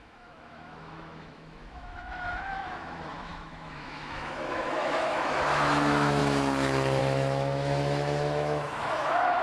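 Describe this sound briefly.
Ford Focus RS test car's turbocharged four-cylinder engine pulling hard past on track.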